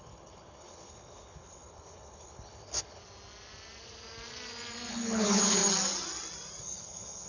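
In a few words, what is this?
drone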